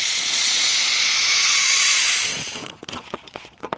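Air hissing steadily out of the pinched valve of a Luci inflatable solar lantern as it deflates, dying away about two and a half seconds in. Light clicks and crinkles of the lantern's plastic follow as it is pressed down.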